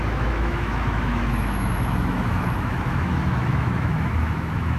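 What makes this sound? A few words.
vehicle engine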